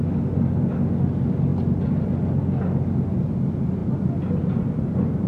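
Steady low diesel engine drone carried across the harbour water from a large bulk carrier and its assisting tugboats as the ship is worked off the quay.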